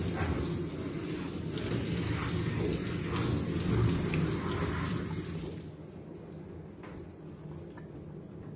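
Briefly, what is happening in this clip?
Handheld shower sprayer running, rinsing shampoo lather off a boxer's coat in a grooming tub.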